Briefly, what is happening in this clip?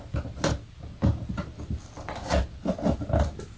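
Scissors blade scraping and slicing along packing tape on a cardboard box: a string of irregular short scrapes and taps.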